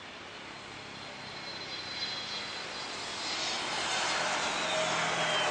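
Twin-engine jet airliner (Airbus A320) passing low on landing. The engine roar grows steadily louder, and a high fan whine drops in pitch as the plane goes by.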